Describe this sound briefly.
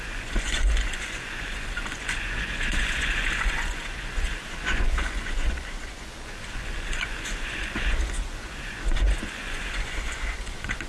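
Wind rushing over a helmet-mounted camera's microphone and tyres running on a dirt trail as a mountain bike descends at speed, with knocks and rattles from the bike hitting bumps.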